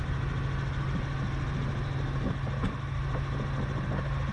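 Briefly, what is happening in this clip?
Light helicopter's engine and rotors heard from inside the cabin in flight: a loud, steady drone with a strong low hum.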